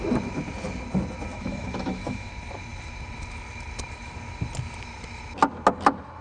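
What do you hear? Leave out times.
Hand work inside a Ford Contour's stripped rear door as the new window glass is fastened in: scattered clicks, knocks and rattles of tools and hardware against the door's sheet metal.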